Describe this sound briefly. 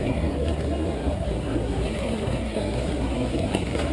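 Steady wind rumble on a handlebar-mounted camera's microphone, with tyre and road noise from a bicycle riding among car traffic. There are a couple of short clicks along the way.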